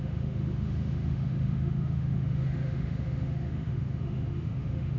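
Steady low mechanical rumble and hum, like a running motor or road traffic, holding level throughout.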